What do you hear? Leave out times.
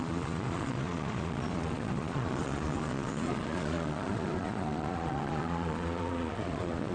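Street traffic: motor vehicle engines running steadily.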